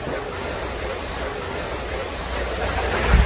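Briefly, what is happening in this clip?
Steady rush of wind and water aboard a sailing catamaran under way: waves washing against the hulls, with wind on the microphone.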